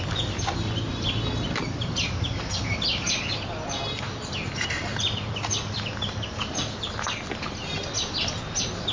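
Birds chirping, with many short, rapid chirps throughout and a couple of sharp clicks.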